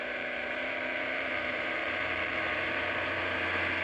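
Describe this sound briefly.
Paramotor engine and propeller droning steadily overhead, its pitch shifting slowly with the throttle.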